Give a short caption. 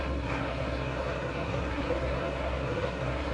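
International 844S tractor engine running steadily under load while pulling a harrow, heard from inside the cab.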